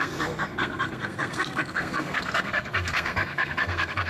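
A dog panting quickly and evenly with its mouth open, about four to five breaths a second.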